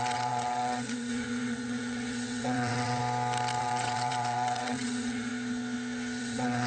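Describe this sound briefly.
Sandvik CoroMill Plura HFSM solid carbide end mill side milling a metal block on a CNC machining centre along a WaveForm toolpath.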